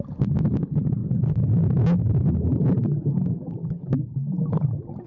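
Muffled underwater rumbling and bubbling in a swimming pool, heard with the microphone submerged, as a mass of air bubbles churns past, with scattered small clicks. The churning eases off about four and a half seconds in.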